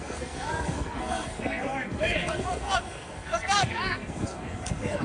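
Shouting voices of players and onlookers across a soccer pitch in short calls, over open-air background noise. A single sharp thump comes near the end.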